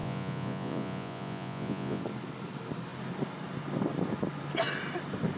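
Motorboat engine running steadily while towing a tube, over a rush of wind. A brief high-pitched squeal about four and a half seconds in.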